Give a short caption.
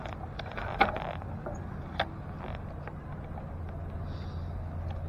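Riding noise from a bicycle: a steady low rumble of tyres and wind.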